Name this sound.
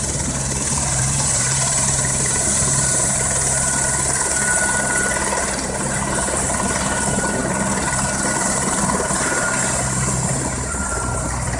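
helicopter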